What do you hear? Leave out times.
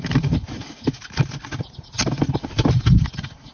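Plastic dash trim being worked with a screwdriver: irregular clicks, taps and knocks as small yellow retaining clips are pried off the centre dash surround, with a few heavier handling thuds.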